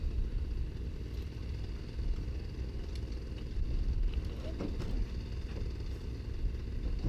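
Wind buffeting the microphone: an uneven low rumble, with faint voices now and then.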